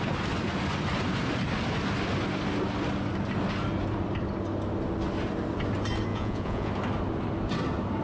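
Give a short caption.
A truck-mounted grapple loader's engine and hydraulics running steadily while its grapple handles scrap metal, with clanks and knocks of metal throughout.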